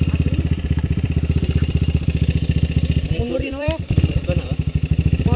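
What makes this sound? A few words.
motorcycle engine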